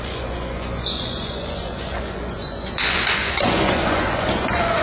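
Jai-alai pelota cracking off the fronton walls during a rally: two loud, sharp cracks about half a second apart near the middle, then lighter knocks near the end. A short high squeak comes about a second in.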